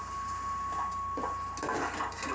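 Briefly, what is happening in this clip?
A metal spoon stirring chicken pieces through curd and masala in an aluminium pot: wet squelching and scraping in uneven strokes.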